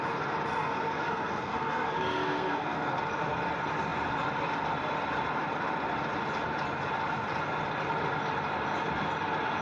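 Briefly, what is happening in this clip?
Nut-and-screw plano milling machine running, its electric motor, V-belt drive and gearbox turning the lead screw to traverse the table: a steady mechanical whir with a continuous whine.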